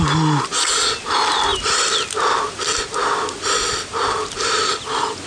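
A man breathing quickly and rhythmically, about two breaths a second, after a short voiced grunt about half a second in.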